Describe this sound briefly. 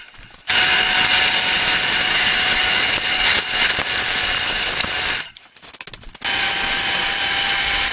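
Drill press running with a 1-inch Forstner bit boring holes in plywood: a steady motor whine over the noise of the bit cutting.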